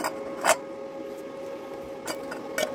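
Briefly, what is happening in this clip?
Thin-walled galvanized steel square tube clinking and knocking as pieces are handled and set down on a concrete floor: a scattering of short, sharp metallic clinks.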